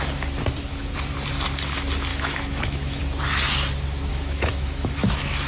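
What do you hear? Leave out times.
Wet sponge squeezed and pressed in thick soapy foam by a gloved hand: scattered sharp squelches and a crackle of bursting suds.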